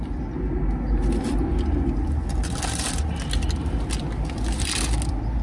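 Food being crunched and chewed close to the microphone, with two louder crisp crunches about two and a half and four and a half seconds in, over a steady low rumble.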